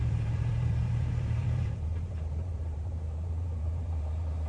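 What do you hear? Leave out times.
Heavy diesel earthmoving machinery running under load, its engine note stepping up and down.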